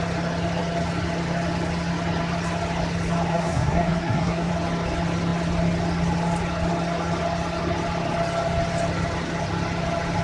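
Steady low hum over a constant background hiss.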